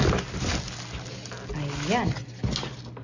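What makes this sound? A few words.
plastic packaging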